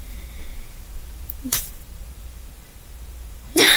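A single sharp click a little before halfway through, over a low room hum, then a girl starts talking just before the end.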